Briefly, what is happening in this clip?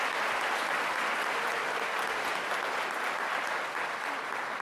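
Audience applauding: many hands clapping, starting just after the speech ends, holding steady.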